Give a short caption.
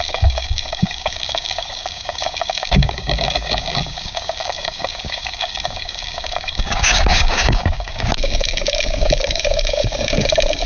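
Underwater water noise at a diver's camera: gurgling and sloshing over a low rumble, with many scattered sharp knocks and clicks.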